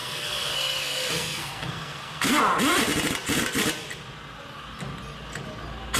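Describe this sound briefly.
Pneumatic impact wrench working the wheel nuts on a heavy truck's rear wheel. It runs in about five short loud bursts, the pitch sliding up and down as the air motor spins up and slows.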